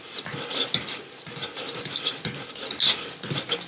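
Bare feet tapping and scuffing on a yoga mat during mountain climbers: a few faint, uneven soft taps, the loudest about three seconds in, with near silence between.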